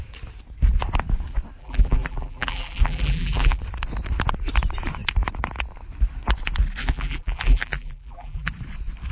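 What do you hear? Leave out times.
Seawater splashing and slapping around a surfboard and against a waterproof camera housing, with wind on the microphone: a dense run of sharp crackles and knocks over a low rumble.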